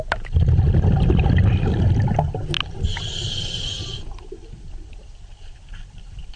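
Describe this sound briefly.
Scuba diver breathing through a regulator underwater: a short hiss on each inhale.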